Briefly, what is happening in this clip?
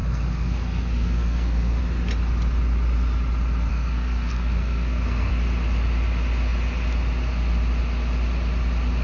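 Big truck's engine running steadily at low speed, heard from inside the cab as a constant low hum.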